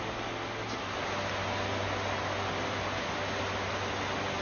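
Heavy downpour on the shop roof: a loud, steady rush of rain noise, with a steady low hum beneath it.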